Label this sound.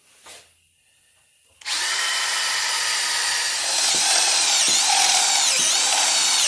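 cordless drill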